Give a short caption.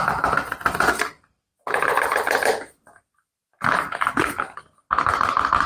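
Cardboard soap box handled in nitrile-gloved hands, crackling in four separate bursts of rapid, fine clicks as it is gripped and turned.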